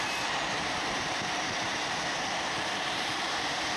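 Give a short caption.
Bombardier CRJ-200ER's twin GE CF34 turbofans at climb power after takeoff: a steady, loud rushing jet noise with a faint high whine over it.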